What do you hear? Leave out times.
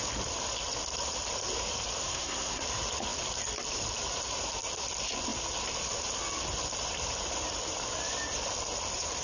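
Batter-coated eggplant slices deep-frying in hot ghee in an aluminium karahi: a steady sizzle, with clicks and scrapes from a slotted metal spoon as the slices are turned.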